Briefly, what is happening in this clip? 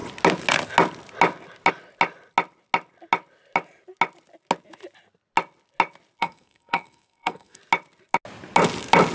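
Claw hammer striking an iPod Touch on a paving slab over and over, dozens of sharp blows crushing its cracked glass screen.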